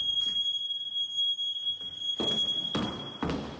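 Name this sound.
smoke alarm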